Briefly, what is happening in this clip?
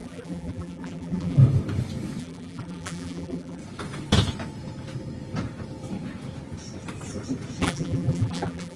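Inside a moving Zürich S-Bahn S16 train: a steady low rumble of the carriage rolling on the rails.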